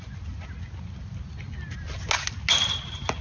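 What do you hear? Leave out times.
Softball bat striking balls in batting practice.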